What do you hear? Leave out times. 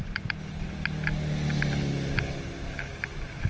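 Horse walking on a leaf-covered woodland trail: irregular crackles and clicks of hooves on dry leaves and twigs.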